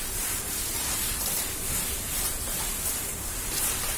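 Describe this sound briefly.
Board duster rubbing across a chalkboard to erase it: an uneven swishing rub.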